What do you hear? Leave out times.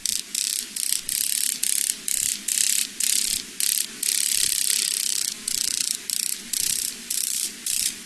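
Male Carlinian snapper grasshopper (Circotettix carlinianus) crepitating in flight.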